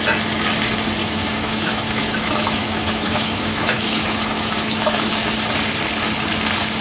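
Thin flour-dredged veal cutlets sizzling and crackling steadily in a skillet of hot vegetable oil and butter, pan-frying to brown. A few light clicks sound over it, a cluster near the end.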